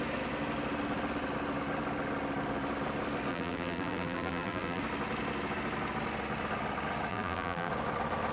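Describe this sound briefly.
OMC V-6 two-stroke outboard running at a steady idle with its cowling off.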